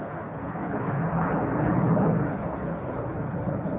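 Jet noise from a Su-35 fighter flying low on afterburner: a loud, deep, rushing rumble that swells to a peak about two seconds in and then slowly fades.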